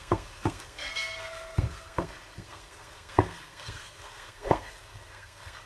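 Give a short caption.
Wooden spatula stirring and breaking up raw minced meat and onions in a nonstick pot, knocking irregularly against the pot, with the meat frying in a faint sizzle underneath.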